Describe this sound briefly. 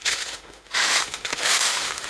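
Dry fallen leaves crunching and rustling underfoot.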